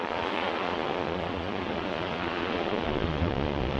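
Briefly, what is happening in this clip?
Jet engines of a landing Airbus A350-900 (Rolls-Royce Trent XWB turbofans): a loud, steady jet rush that swells and fades.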